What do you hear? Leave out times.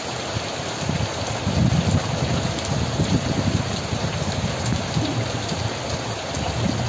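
Steady rain falling in a dense, even hiss.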